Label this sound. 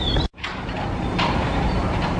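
blackbird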